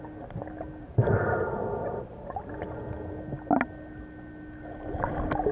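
Muffled underwater water noise picked up by a submerged camera, gurgling and sloshing as a swimmer moves over the sand, with a sharp knock about three and a half seconds in and a crackle of bubbles building near the end. A steady low hum stops and starts underneath.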